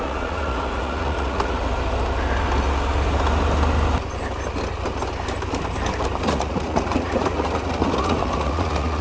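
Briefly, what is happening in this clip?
KTM 890 Adventure R's parallel-twin engine running as the bike rides a gravel mountain road, with tyre and stone noise.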